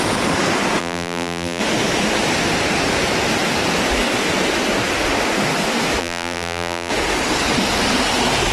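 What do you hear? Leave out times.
Small rocky woodland stream rushing over stones: a steady, even rush of water.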